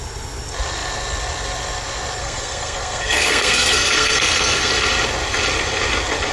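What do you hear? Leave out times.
Self-stirring mug's small motor whirring as it spins coffee and creamer into a vortex, with the swirling liquid.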